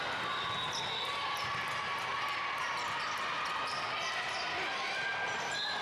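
Indoor volleyball play in a large gym hall: sharp ball contacts and short high squeaks ring out over a steady background of crowd chatter and hall noise.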